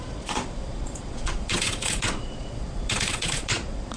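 Computer keyboard keys being typed at a moderate level: a single keystroke, then a few short runs of quick keystrokes as a word is entered into a text field.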